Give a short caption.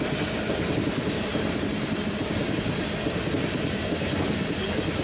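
Loaded coal train's hopper cars rolling past at speed: a steady rumble of steel wheels on the rails.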